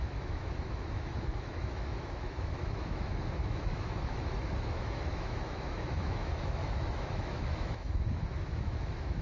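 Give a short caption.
Steady rush of surf breaking on a beach, with strong wind buffeting the microphone and giving a heavy low rumble.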